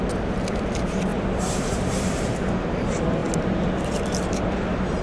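Steady background hubbub of a busy convention hall, with a low hum and a few faint small clicks and rustles.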